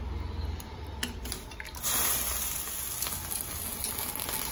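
Metal tongs stirring and shifting parboiled beef and liver in a pan of hot, murky water, with a few small clicks over a steady hiss that gets louder about two seconds in.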